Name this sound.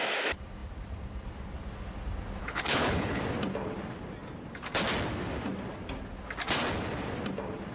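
naval gun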